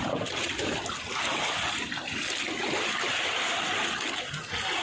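Sea water splashing and sloshing against the side of a small fishing boat, a continuous rushing splash.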